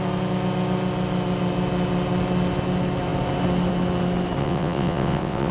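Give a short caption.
DJI Phantom 2 quadcopter's electric motors and propellers hovering with a steady, even multi-tone hum.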